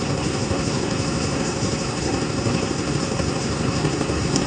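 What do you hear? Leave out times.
Light clicks and clinks of small metal hand tools.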